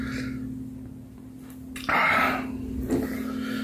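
A man's sharp, breathy exhale about two seconds in, after a faint breath at the start, as he copes with the burn of a hot-pepper tincture in his mouth.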